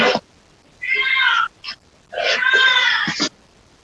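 Two faint, high-pitched drawn-out animal calls, cat-like, the first under a second long and the second about a second long, with a short pause between them.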